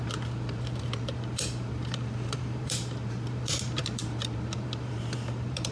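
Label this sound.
lock mechanism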